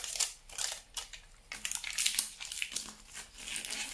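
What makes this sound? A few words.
aluminium foil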